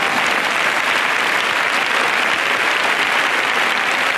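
A large audience applauding, a steady dense clapping that holds at the same level throughout.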